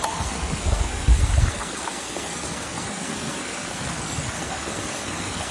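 Steady rush of a shallow stream running below a waterfall, with a few low bumps in the first two seconds.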